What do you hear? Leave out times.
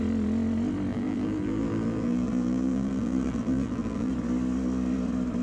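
Two-stroke dirt bike engine being ridden.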